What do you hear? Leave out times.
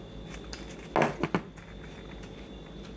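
A hot glue gun set down on the work table.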